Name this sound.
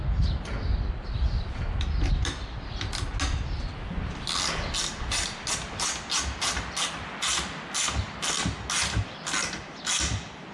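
ratchet wrench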